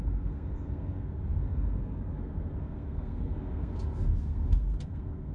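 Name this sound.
car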